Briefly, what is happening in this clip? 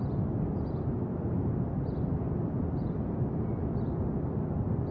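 Steady low background rumble, like ambience through a window.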